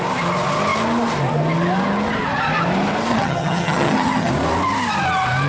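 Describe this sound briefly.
A car doing donuts.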